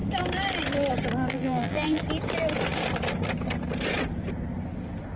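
An indistinct voice over the steady low hum of an idling car, heard inside the cabin.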